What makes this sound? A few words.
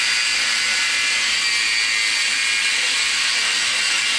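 angle grinder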